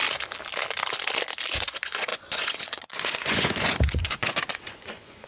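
Plastic packaging of a retail hard drive crinkling and rustling as the drive is unwrapped by hand. The crackling is dense at first and dies away near the end.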